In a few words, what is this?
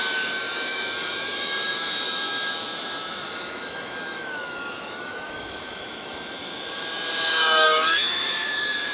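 RC airplane motor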